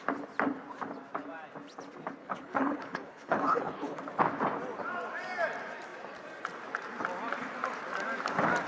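Shouting voices from the crowd and cornermen around a cage fight, with sharp slaps of punches and kicks landing at irregular intervals.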